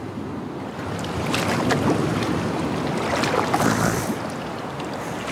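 Sea ambience for a sailing ship: a steady wash of wind and waves, with a few faint brief sounds over it.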